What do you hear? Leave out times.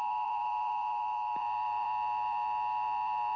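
Emergency Broadcast System attention signal: the two-tone alert of 853 Hz and 960 Hz sounded together as one loud, unbroken, harsh steady tone.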